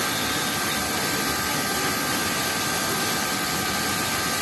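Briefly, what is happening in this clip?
Yamato industrial flatlock sewing machine running steadily at speed while stitching a T-shirt hem, with a steady whine.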